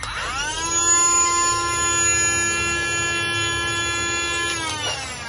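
The small electric motor of a Baseus C2 cordless mini capsule vacuum cleaner, switched on for a suction test. It whines up to speed, rising in pitch over about a second, runs at a steady high whine for about four seconds, then is switched off and winds down with a falling pitch.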